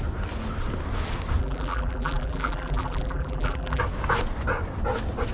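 A dog panting close by in quick short breaths, about three a second.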